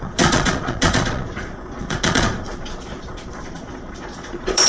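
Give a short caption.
Several irregular clacks and knocks of kitchen utensils and a pan being handled at the stove.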